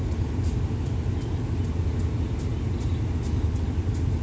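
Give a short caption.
Passenger train heard from beside an open coach window.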